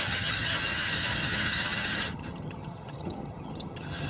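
Small electric fuel pump running as it pumps gasoline into a model aircraft's nearly full tanks, with a steady hum and hiss, then switched off a little over two seconds in, leaving only a faint hum.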